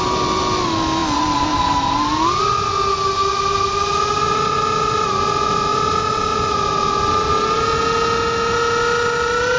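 FPV quadcopter's brushless motors and propellers whining steadily in flight, heard from the drone's own onboard camera. The pitch dips about one and a half seconds in and climbs toward the end as the throttle changes.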